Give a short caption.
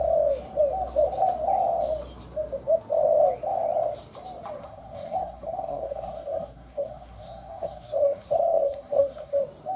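Caged decoy spotted dove cooing in quick runs of short, low notes, almost without pause. Faint chirps of small birds are heard above it.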